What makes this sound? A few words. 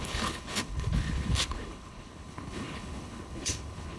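whisper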